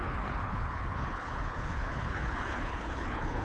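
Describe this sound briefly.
Road traffic.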